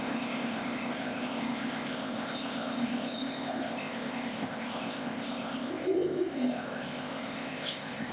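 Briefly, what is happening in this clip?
Corded electric dog grooming clippers running with a steady hum, shaving a schnauzer's coat short.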